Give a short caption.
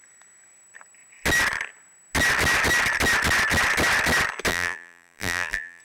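Paintball marker firing in rapid bursts, heard right at the gun.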